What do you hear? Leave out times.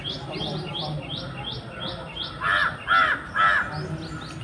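Birds calling.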